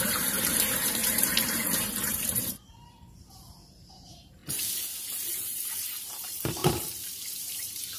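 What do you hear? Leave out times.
Kitchen tap running over mushrooms as they are rinsed by hand, the water splashing into a stainless steel sink. It comes in three stretches with brief silent breaks, the last one quieter as the water falls into a bowl of soaking mushrooms.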